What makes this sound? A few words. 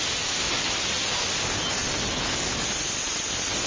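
static noise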